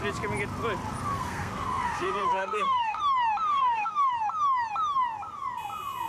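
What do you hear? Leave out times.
Ambulance siren sounding a fast, repeating wail.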